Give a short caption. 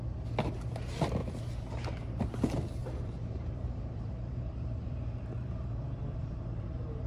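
A packaged burger press set being handled and knocked against a metal store shelf: a few light knocks and rustles.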